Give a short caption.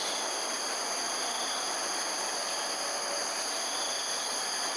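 Steady chorus of insects, a shrill drone at several high pitches, over an even background hiss, with a few faint short bird chirps.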